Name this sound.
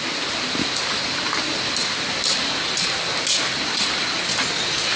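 footsteps and insects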